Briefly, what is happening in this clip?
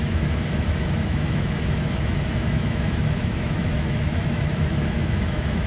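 Cabin noise inside a Boeing 787-8 during taxi: a steady low rumble from the Rolls-Royce Trent 1000 engines at low thrust.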